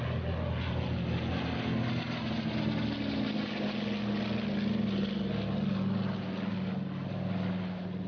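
C-47 Skytrain's twin radial engines running at full takeoff power as the aircraft lifts off and climbs past. It is a steady, loud propeller drone whose engine note slides slightly lower as it goes by.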